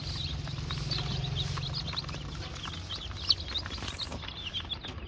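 A boxful of newly hatched Rhode Island Red and Black Australorp chicks peeping, many short high chirps overlapping continuously.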